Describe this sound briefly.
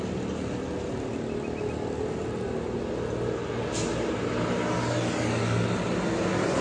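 Road traffic passing close by: the engines and tyres of heavy vehicles such as buses and trucks run continuously.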